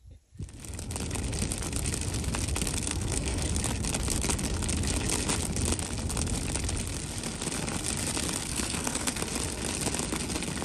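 Heavy rain beating on a car's windshield and roof as it drives, a dense steady hiss of many small drop impacts over road and engine rumble, heard from inside the car. It starts suddenly about half a second in.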